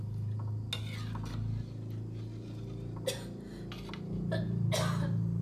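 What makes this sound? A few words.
ladle and wok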